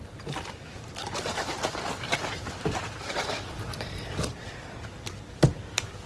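Handling noise from a phone camera being picked up, moved and set back down: rustling, with a few sharp knocks and taps. The sharpest taps come in a quick cluster near the end.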